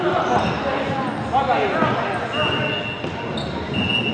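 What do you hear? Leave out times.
Futsal game on a hardwood gym floor: the ball repeatedly thuds off the floor and players' feet.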